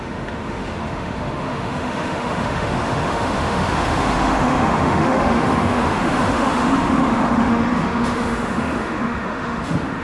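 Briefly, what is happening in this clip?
Articulated electric trolleybus approaching at low speed.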